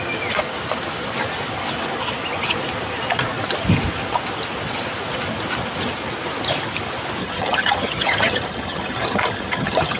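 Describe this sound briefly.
Brush scrubbing a car cylinder head in a bucket of soapy water: wet swishing and splashing with irregular sharp clicks and knocks as the brush hits the metal.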